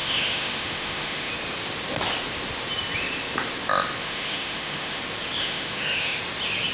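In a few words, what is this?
golf club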